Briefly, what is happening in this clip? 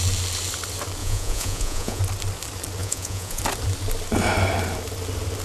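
Campfire crackling, with scattered sharp pops over a low steady rumble.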